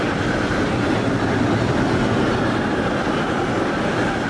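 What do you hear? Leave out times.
Freight train of double-deck car-transporter wagons, hauled by an electric locomotive, passing close by.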